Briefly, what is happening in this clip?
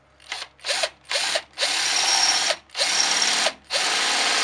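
Cordless drill with a 9 mm bit cutting a countersink for a 209 shotgun primer into the head of a cartridge case held in a vise. It starts with a few short trigger blips.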